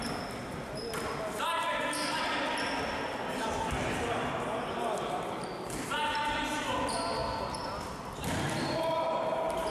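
Basketball game in a gym: the ball bouncing on the court floor, sneakers squeaking and players shouting, all echoing in a large hall.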